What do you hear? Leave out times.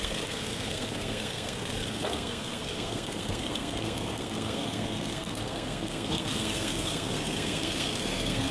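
Raw burger patties sizzling steadily on a hot flat-top griddle, with a few short sharp clicks scattered through.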